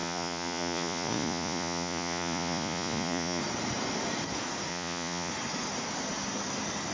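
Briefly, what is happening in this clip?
LMS Stanier Class 5 4-6-0 steam locomotive moving slowly along the track.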